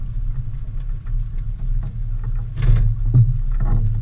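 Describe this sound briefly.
Boat's twin outboard motors running at idle with a steady low hum, with several short splashes and knocks as a hooked mahi-mahi thrashes at the side of the hull.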